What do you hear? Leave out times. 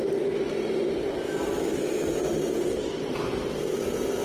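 Scale RC truck's sound unit playing a steady diesel engine sound as the model drives.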